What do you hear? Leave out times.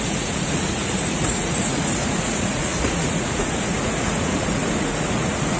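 Steady outdoor rushing noise, like running water, with a continuous high-pitched drone over it and a few light clicks scattered through.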